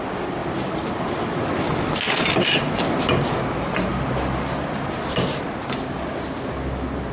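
Metal kitchen utensils clinking and tapping around a plastic cutting board: a quick cluster of sharp clinks about one and a half seconds in, then a few single taps, over a steady low room hum.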